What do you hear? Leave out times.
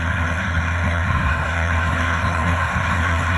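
Classic Ford diesel tractor running steadily under load while driving a New Holland 644 round baler through hay windrows.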